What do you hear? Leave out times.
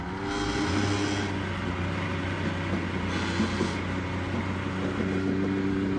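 Snowmobile engine idling.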